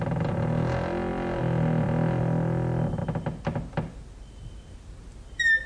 cricket outside, exercising creaking with wooden doors inside
Maribor, Slovenia, 19 August 2012